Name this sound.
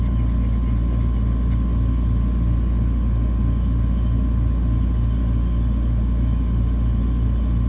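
scratch-off ticket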